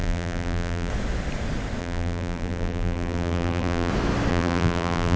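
Heard from inside the cabin, an SUV drives over a rough gravel mountain track: a steady low rumble of engine and tyres on stones, with a faint hum in the middle.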